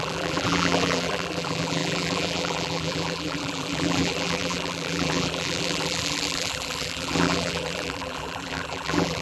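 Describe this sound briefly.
Diesel engines of a small crawler bulldozer and a dump truck running.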